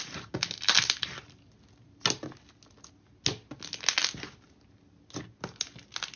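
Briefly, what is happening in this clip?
Thick, creamy self-inflating slime squished and pressed by hand, giving irregular crackling bubble pops as air pockets burst under the fingers.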